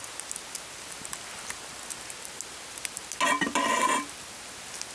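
Sausages sizzling faintly in a cast-iron skillet, with scattered small pops. About three and a half seconds in, a steel knife blade scrapes across the pan with a short squeal lasting under a second.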